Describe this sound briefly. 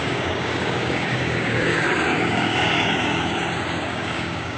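PT INKA battery tram running along the track, its electric drive whining with pitch glides over the rumble of wheels on rail.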